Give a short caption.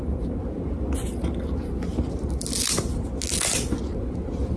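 Crinkling, rustling handling noise from a watch band and its packaging.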